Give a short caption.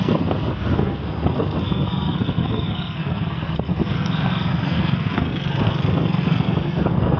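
Road noise from riding on the back of a motorcycle in town traffic: engine, tyres and surrounding vehicles run steadily.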